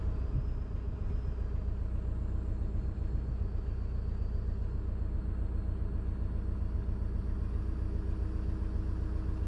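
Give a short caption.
Hitachi Zaxis 280 excavator's diesel engine running steadily while the quick hitch lifts and lowers a grab.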